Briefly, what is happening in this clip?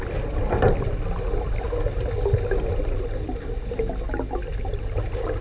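Underwater sound picked up by a camera below the surface: a steady low rumble and churning water.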